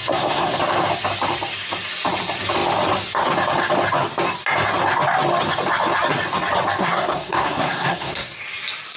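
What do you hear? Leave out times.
Tomato masala frying in a metal kadai with a steady sizzle, while a steel ladle stirs and scrapes against the pan.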